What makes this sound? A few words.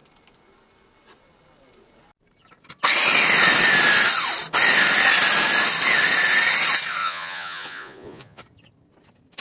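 power saw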